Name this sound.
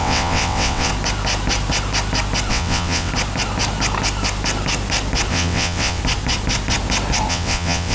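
pastel pencil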